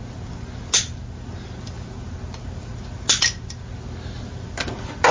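Diagonal cutters snipping through old motor lead wires: sharp metallic clicks, one about a second in, a quick pair past three seconds, and two more near the end, the last the loudest.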